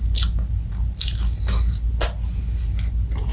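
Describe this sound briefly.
A person chewing and eating French fries close to the microphone: irregular crunching and mouth clicks.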